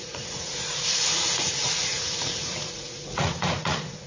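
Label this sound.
frying food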